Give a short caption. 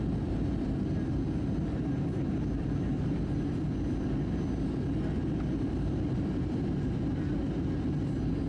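Steady cabin noise inside a Southwest Airlines Boeing 737 descending on approach: engine hum and rushing air, loud and even throughout.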